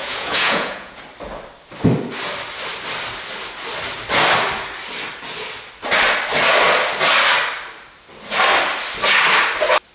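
Cloth rag rubbing wood stain into wooden wall boards: several rough swishing strokes, with a low thump about one and a half seconds in. The rubbing stops abruptly near the end.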